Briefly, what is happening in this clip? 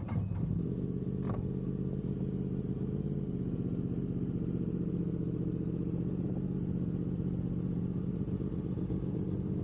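2015 Yamaha R1's crossplane inline-four engine, heard from a camera on the bike.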